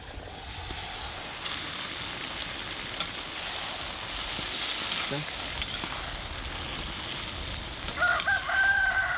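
Lamb ribs, onion and potatoes sizzling and frying in a hot cast-iron kazan over a wood fire, with the occasional scrape of a metal skimmer stirring. About seven and a half seconds in, a rooster crows once for around two seconds.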